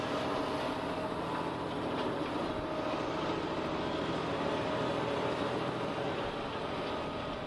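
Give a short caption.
Fendt 936 Vario tractor's 7.1-litre six-cylinder Deutz diesel running steadily under load while it pulls a ridger through the soil.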